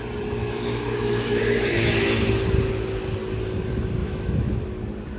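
A motorbike passing along the street, its engine and road noise swelling to a peak about one and a half to two and a half seconds in and then fading.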